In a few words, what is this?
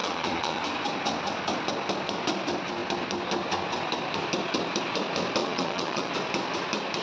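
machinery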